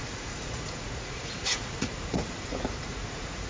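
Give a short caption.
Scattered knocks and taps, about eight in all.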